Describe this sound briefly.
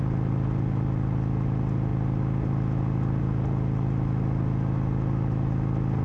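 Motorcycle engine running at a steady cruising speed on the highway, a constant low drone with road and wind noise and no change in pitch.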